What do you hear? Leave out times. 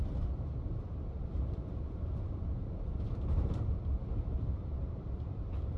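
Inside a Volvo B5TL double-decker bus on the move: a steady low engine and road rumble, with a few faint rattles now and then.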